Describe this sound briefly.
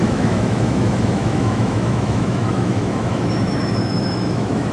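MTR M-Train electric multiple unit pulling into a station behind the platform screen doors.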